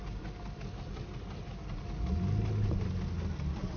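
Low, steady outdoor rumble with a louder low droning hum that swells for about a second and a half in the second half.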